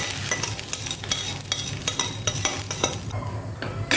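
Egg batter sizzling in hot margarine in a frying pan just after it is poured in, crackling thickly for about three seconds, then settling to a quieter sizzle. A short louder noise comes near the end.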